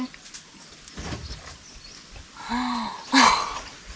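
A person's short wordless reactions to chili-hot food: a brief voiced 'mm' at the start, a falling 'ooh' around three seconds in, then a loud breathy exclamation just after it.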